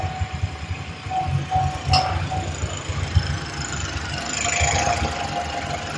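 Chevy Cruze's Ecotec four-cylinder engine idling steadily, run after the oil change to move the fresh oil around the engine and fill the new filter. A single sharp click about two seconds in.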